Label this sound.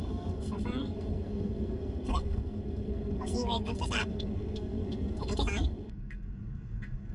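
car interior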